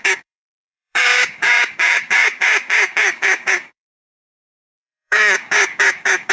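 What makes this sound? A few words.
duck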